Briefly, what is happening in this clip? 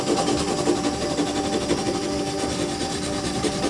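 Wax crayon rubbing back and forth across drawing paper on an easel: a quiet, continuous scratchy shading sound.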